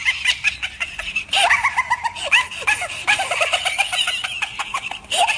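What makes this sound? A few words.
laughter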